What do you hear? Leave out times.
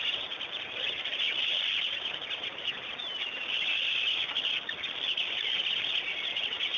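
Many birds chirping and calling at once in a steady, dense chorus of short, high notes.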